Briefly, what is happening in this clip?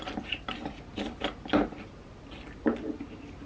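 Close-up eating sounds: a spoon clicking against a glass dessert bowl and chewing of yogurt with granola, in short irregular bursts.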